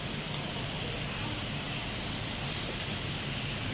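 Oil sizzling steadily under a thick urad-dal dosa frying on a nonstick tawa over a high flame, as the dosa crisps.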